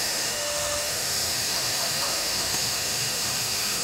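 Andis five-speed electric dog grooming clippers running with a steady hum while trimming a small dog's coat.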